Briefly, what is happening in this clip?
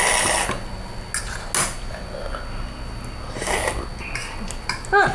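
Cutlery clinking and scraping against ceramic plates and a bowl during a meal.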